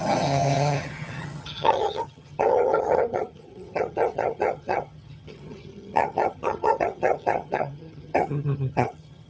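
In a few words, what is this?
dog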